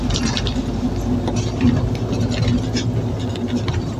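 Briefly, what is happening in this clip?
Scania OmniCity city bus on the move, heard from inside the passenger cabin.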